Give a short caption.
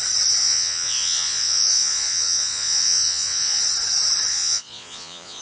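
Birds calling, with several short runs of quick repeated chirps.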